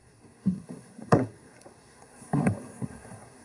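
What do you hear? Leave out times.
Irregular knocks, thumps and rattles from an open safari vehicle jolting over rough grassland.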